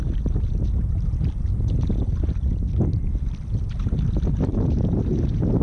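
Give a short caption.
Wind buffeting the microphone of a bow-mounted camera on a surfski. Under it come the repeated splashes of a wing paddle's strokes and water rushing along the hull.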